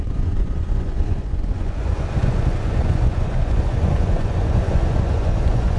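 Side-by-side UTV driving along a gravel dirt road, heard from its open cab: engine and tyres make a loud, steady low rumble.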